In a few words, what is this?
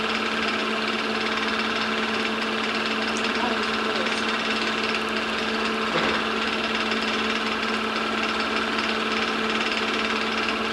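film projector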